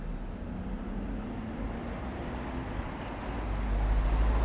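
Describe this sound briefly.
Road traffic on a city street: cars passing.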